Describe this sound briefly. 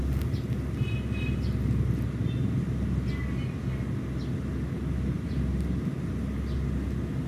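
Wind rumbling and buffeting on the microphone, unsteady in strength.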